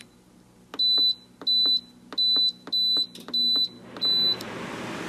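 Midea portable air conditioner's control panel beeping: seven short, high beeps of the same pitch, the first as the power button is pressed, each with a faint click at its start. About four and a half seconds in, the unit's fan starts with a steady rushing noise.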